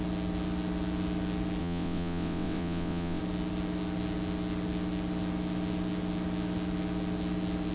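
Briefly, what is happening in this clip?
Steady electrical hum with hiss, one unchanging buzzing tone with overtones: an audio fault in the recording that covers the soundtrack.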